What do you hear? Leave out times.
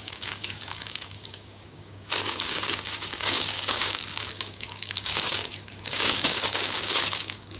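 Clear plastic packaging bag around a squishy toy crinkling as hands handle and turn it over. It comes in about five bouts with short pauses between.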